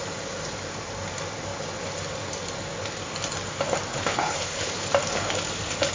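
Diced capsicum and onion sizzling in hot oil with browned garlic in a kadhai, while a wooden spatula stirs them. From about halfway through, the spatula adds frequent small knocks and scrapes against the pan.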